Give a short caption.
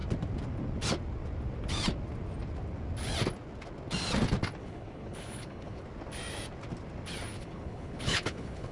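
Ridgid cordless drill driving screws into the play field of a wooden game table in short trigger bursts, its motor whirring up and down in pitch each time.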